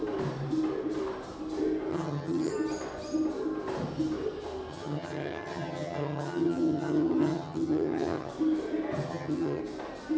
Havana, Cuba - Santería drumming
Drumming on 3rd floor of an apartment building, heard from street outside. Zoom H2.
La Habana, Cuba